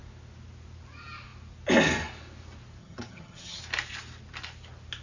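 A man sighs once about one and a half seconds in, a brief loud breath out, over a low steady room hum; a few faint muttered syllables and soft clicks follow.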